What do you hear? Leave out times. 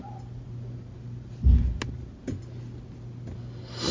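Sparse key clicks of typing on a laptop keyboard, spaced irregularly, over a faint steady hum.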